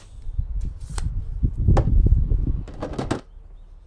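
Wind buffeting the microphone in uneven gusts, with a few light clicks and knocks of knives and tools being handled on a wooden table.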